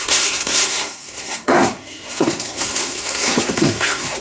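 Cardboard box and white foam packing being handled: rustling and scraping as the packing is lifted out and the box flaps are moved, with one sharp knock a little under two seconds in, the loudest sound.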